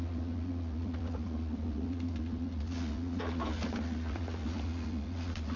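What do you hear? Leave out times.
BMW E36 328i's 2.8-litre straight-six, fitted with a Remus cat-back exhaust, idling steadily as heard from inside the cabin while the car creeps to a stop.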